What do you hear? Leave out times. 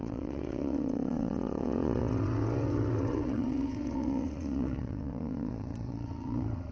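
Suzuki DR-Z400E's single-cylinder four-stroke engine under way on a dirt track, revving up and down as the rider works the throttle.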